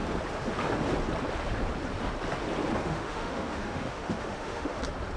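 Steady wind and choppy estuary water lapping against a concrete shore wall, with wind noise on the microphone.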